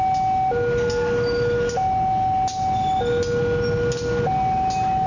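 Railway level-crossing alarm sounding its two-tone warning, a high and a low tone alternating about every second and a quarter. Under it, a diesel locomotive rumbles slowly across the crossing, its wheels knocking over the rail joints at irregular intervals.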